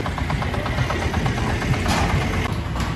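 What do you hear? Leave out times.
A vehicle engine running steadily.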